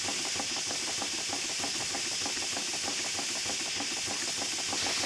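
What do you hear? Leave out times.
4-inch scale Burrell steam traction engine running in steam, with rapid, even exhaust beats and a steady hiss of steam from the safety valves blowing off.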